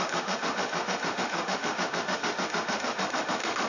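Brother SE600 embroidery machine stitching, its needle running in a fast, even rhythm of strokes.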